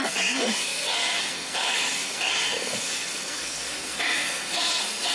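Sandpaper rubbing on a car body panel being filled and smoothed: repeated short hissy strokes, about three every two seconds, with a pause of over a second in the middle before they resume.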